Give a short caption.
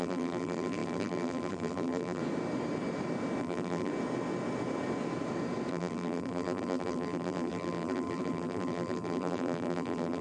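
Boeing 737-200's Pratt & Whitney JT8D turbofan engines heard inside the passenger cabin during the climb after takeoff: a steady rumble with a thin, steady high whine over it.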